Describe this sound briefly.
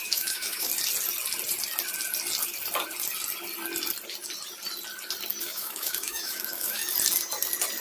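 Battered brinjal fritters deep-frying in hot oil.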